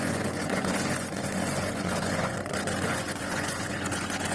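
Drag race car's engine idling steadily, a deep, even drone with no revving.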